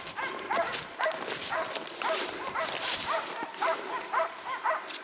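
A hunting laika barking steadily at bay, about three barks a second, holding game it has found, which proves to be a moose. Footsteps crunch and rustle through dry grass close to the microphone.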